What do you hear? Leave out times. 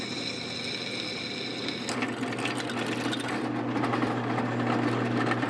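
Benchtop drill press running, its twist bit cutting a hole through lawnmower-blade steel lubricated with cutting oil: a steady motor hum under the grinding of the bit.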